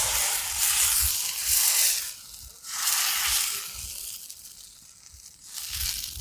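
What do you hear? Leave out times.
Thin rice batter for saru chakuli sizzling on a hot iron kadai as it is spread, hissing in three surges.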